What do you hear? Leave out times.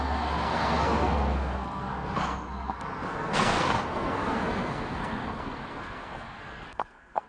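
Road traffic passing close by, several cars in turn, each swelling and fading away.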